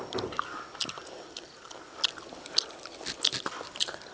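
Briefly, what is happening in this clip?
Crisp biting and chewing of peeled raw food, with repeated short crunches. Some bites are sharper and louder than others.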